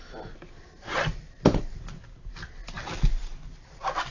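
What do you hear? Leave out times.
Gloved hands opening a cardboard trading-card box: faint scraping, rustling and tearing of the packaging, in scattered short bursts.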